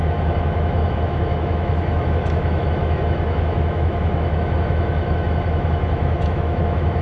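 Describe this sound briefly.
Diesel locomotive train running.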